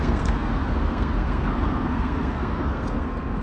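Steady outdoor background rumble and hiss, heaviest in the low end, with a few faint clicks.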